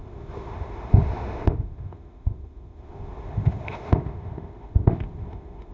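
Fireworks going off: a handful of separate booms and sharp cracks spread over several seconds, two of them close together near the end.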